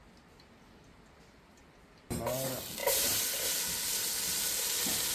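Chopped onions tipped into hot oil in an aluminium pot start sizzling about two and a half seconds in, sudden and loud, then settle into a steady frying hiss that gets louder again half a second later. Before that there is only a faint quiet.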